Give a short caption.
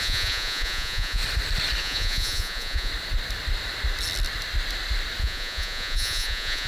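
Surf washing over and around a camera held at the waterline: a low rumble of water with irregular thumps as the waves slosh against it, under a steady hiss of foam with scattered crackles.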